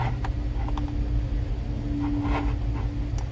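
A few quiet computer-mouse clicks, with two close together near the end, over a low steady room hum.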